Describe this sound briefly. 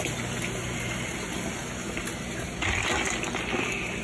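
Plastic egg-cooker pods set one at a time with metal tongs into a glass bowl of ice water: ice cubes clatter and crunch against each other and the glass as each pod goes in, about eight separate times.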